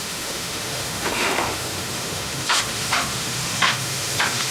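Corn and bacon sizzling on a hot Blackstone griddle while a metal spatula stirs and scrapes across the steel griddle top, with about five short scrapes over the steady sizzle.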